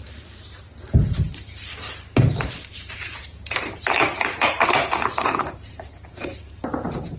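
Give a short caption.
A plastic bottle of resin being opened by gloved hands: two knocks.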